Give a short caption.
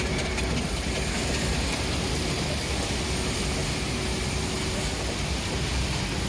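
ALCO-built Class M10 (Indian WDM3D) diesel locomotive, a 16-cylinder ALCO 251 engine, running with a steady low rumble as it hauls passenger coaches past. Over it lies a dense hiss of heavy rain and tyres on the wet road.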